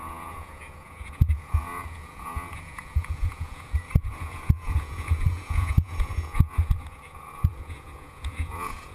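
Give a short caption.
Dirt bike engine revving up and down as it is ridden along a bumpy trail, heard from a helmet-mounted camera, with wind buffeting and jolts thumping on the microphone.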